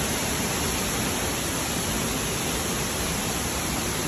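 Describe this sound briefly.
Steady rushing of waterfalls pouring down an artificial volcano's rock face, an even noise with no breaks.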